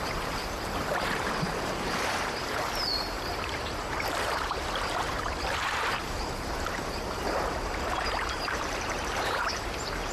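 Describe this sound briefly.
Surf washing onto a shoreline.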